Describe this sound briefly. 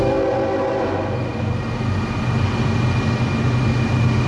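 Union Pacific freight locomotive's air horn sounding at a grade crossing.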